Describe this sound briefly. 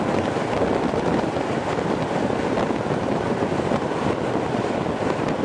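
Train in motion heard from an open coach window behind a DB V100 diesel locomotive.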